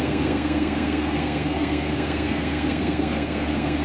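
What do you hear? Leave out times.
Alsthom diesel-electric locomotive No. 4218's engine working hard under power, heard from beside its cab.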